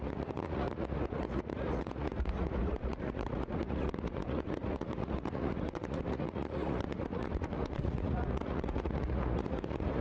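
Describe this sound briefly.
Aerial firework shells bursting in rapid, unbroken succession: a dense run of bangs and crackles.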